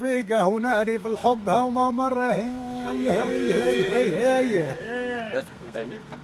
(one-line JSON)
{"title": "زنقة الشماعية, سوق البلاغجية, Tunis, Tunisie - Tunis - Souk", "date": "2017-06-14 11:00:00", "description": "Tunis\nAmbiance dans le Souk", "latitude": "36.80", "longitude": "10.17", "altitude": "28", "timezone": "Africa/Tunis"}